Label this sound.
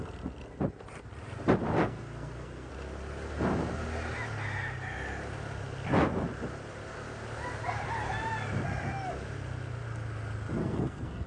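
rooster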